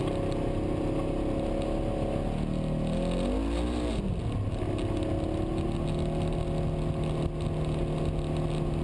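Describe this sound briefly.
Side-by-side UTV engine running under way, heard from inside the open cab.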